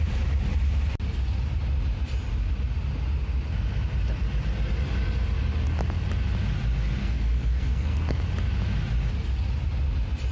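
Steady low rumble of a vehicle's engine and road noise heard from inside the cab, with a few faint ticks over it.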